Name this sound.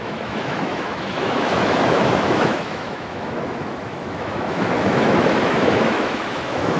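surf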